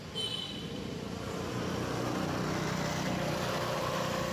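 A motor vehicle's engine going past, a steady low hum that grows louder to a peak about three seconds in and then fades a little.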